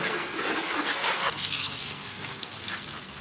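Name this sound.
hose spray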